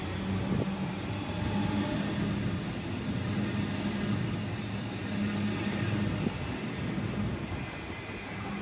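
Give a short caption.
Double-deck electric suburban train pulling away from the platform. Its traction motors whine upward in pitch as it gathers speed.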